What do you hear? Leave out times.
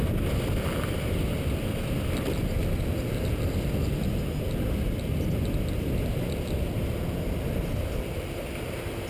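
Wind buffeting the microphone of a camera on a moving bicycle, a steady low rumble mixed with road noise.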